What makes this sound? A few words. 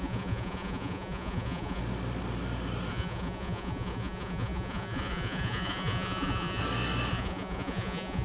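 linear actuator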